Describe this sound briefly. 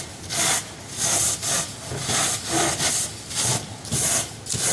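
Gloved hand rubbing dried mad dog skullcap stems and seed pods against a wire-mesh seed screen in a wooden frame, breaking down the pods to free the seeds.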